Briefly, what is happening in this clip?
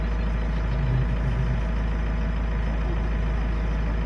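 Steady engine-like hum made of many steady tones.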